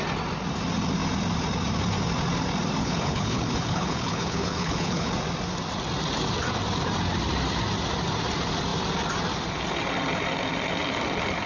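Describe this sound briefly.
Metal lathe running, with a steady motor and gearbox hum, while a cutting tool works a spinning iron bar.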